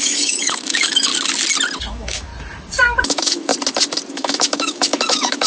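A plastic sauce sachet crinkling as it is torn and squeezed over a cup of instant stir-fried noodles, then, from about two and a half seconds in, a metal spoon stirring the noodles with a quick run of small clicks against the paper cup.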